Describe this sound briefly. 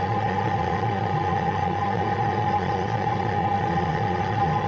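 A steady hum made of several constant tones, low and mid-pitched, unchanging throughout.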